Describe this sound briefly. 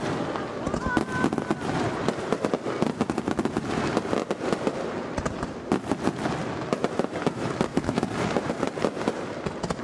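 Starmine fireworks barrage: aerial shells bursting in rapid, unbroken succession, a dense stream of booms and crackle with no pause.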